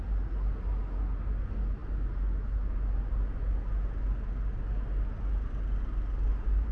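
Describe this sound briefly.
Road traffic on a city street: cars and a bus passing over a steady low rumble.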